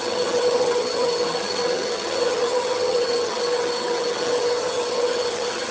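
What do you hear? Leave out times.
Bissell Helix Turbo upright vacuum cleaner running while it is pushed over carpet. A steady motor whine sits over a continuous rush of air.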